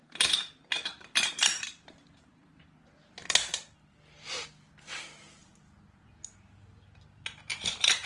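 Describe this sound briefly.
Stainless steel transom launch wheel leg and bracket being handled and its wire lock pin worked by hand: irregular metal clinks, clicks and knocks in clusters.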